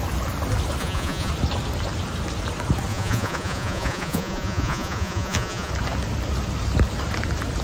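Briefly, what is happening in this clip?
Steady rain on wet cobblestones and stone, a soft even hiss with scattered sharp drop clicks.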